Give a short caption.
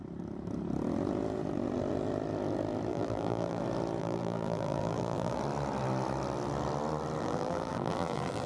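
Two pit bikes racing from a rolling start, their small engines revving hard and climbing through the gears as they approach and pass.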